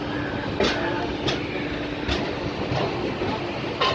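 Howrah Duronto Express coaches running over the rails with a steady rumble. The wheels clack sharply over rail joints about a second in and again near the end, with lighter clacks between.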